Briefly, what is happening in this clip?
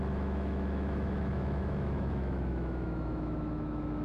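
Ultralight aircraft's engine and propeller running steadily in flight, recorded on board.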